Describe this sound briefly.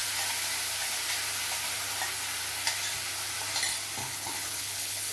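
Wet tomato, green chilli and ginger paste hitting hot oil and spices in a kadhai: a loud sizzle that starts suddenly and holds steady, easing off slowly.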